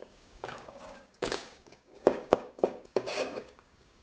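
Kitchen knife chopping onion on a plastic chopping board: a run of irregular sharp knocks on the board, stopping about a second before the end.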